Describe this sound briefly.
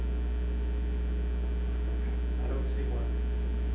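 Steady electrical mains hum on the recording.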